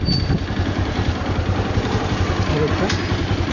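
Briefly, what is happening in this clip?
A motor vehicle running as it moves along a road, with gusty wind buffeting the microphone over a steady low rumble.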